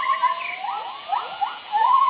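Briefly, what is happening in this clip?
Gibbons' territorial hooting calls.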